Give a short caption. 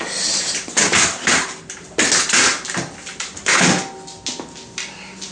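Irregular knocks, scrapes and rustles.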